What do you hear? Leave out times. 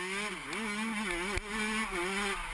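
Suzuki RM85 85cc two-stroke single-cylinder engine racing, revving hard up and dropping back again and again through the gears and the turns. Wind rushes over the helmet-mounted camera.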